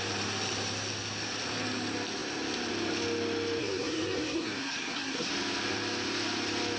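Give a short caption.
Caterpillar 345B L II hydraulic excavator's diesel engine running steadily under hydraulic load as the machine digs silt and swings its boom, with a thin high whine over the engine.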